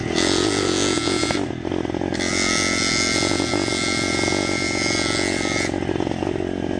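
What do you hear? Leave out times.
A pit bike's engine revving hard on a rough dirt track, its pitch climbing and dropping repeatedly with throttle and gear changes.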